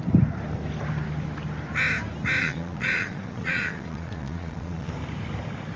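A crow cawing four times in quick succession, about half a second apart, the calls harsh and loud over a quiet background.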